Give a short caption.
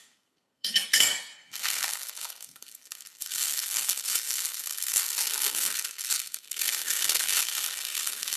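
Plastic salad-kit bags crinkling and rustling as chopped salad is shaken out onto a plate, in bursts with quiet pauses.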